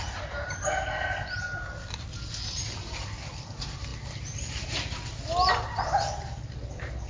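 Animal calls: a drawn-out call about half a second in, and a short upward-gliding call, the loudest sound, near five and a half seconds in.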